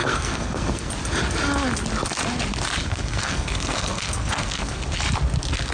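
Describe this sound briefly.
Footsteps, a run of soft irregular steps, with faint voices talking now and then in the background.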